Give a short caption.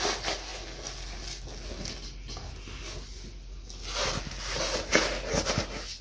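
Hook-and-loop (Velcro) straps of a Sager traction splint being pulled and pressed shut around a leg.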